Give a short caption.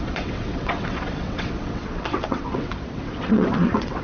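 Chopped green onion, onion and chili peppers being pushed off a knife into a plastic container of boiled eggs: scattered light taps and clicks as the pieces drop and the blade touches the container.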